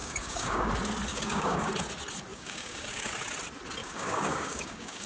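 Sandpaper rasping against a painted sheet-metal toy car body in a few soft, separate strokes, with light clicks of the metal body being handled on a wooden bench.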